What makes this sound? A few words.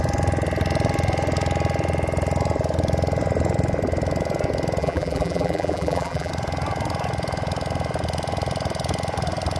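boat engine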